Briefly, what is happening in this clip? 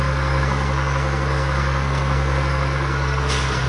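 Engine of a tracked M677 Lance missile transport running as the vehicle manoeuvres, its pitch rising and falling.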